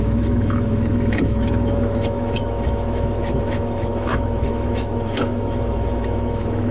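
Scattered light clicks and taps of handling against the plastic-lined refrigerator compartment, over a faint steady hum. The sharpest clicks come about one and five seconds in.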